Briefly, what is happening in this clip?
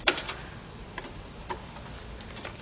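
Scattered clicks and knocks from handling a DVD player and its rear cable.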